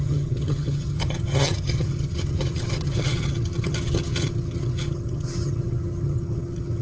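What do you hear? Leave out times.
Gravel crunching and scraping close to the microphone as a cat rolls and rubs on the ground, with scattered sharp clicks, over a steady low hum.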